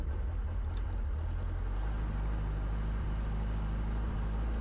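Small helicopter's engine just after start-up, running unevenly at first and settling into a steady idle about two seconds in, with the clutch still engaging the rotor drive.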